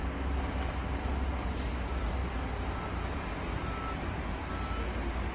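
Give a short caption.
Heavy diesel engines running steadily as a dump truck tips its load of rock and a crawler bulldozer works nearby.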